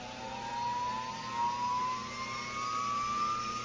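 Jet engine spooling up: a whine that rises slowly and steadily in pitch over a steady rushing noise, standing in for a PC with a new RTX 4090 graphics card powering on.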